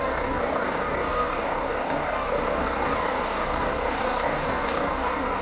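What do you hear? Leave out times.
A vehicle engine idling steadily.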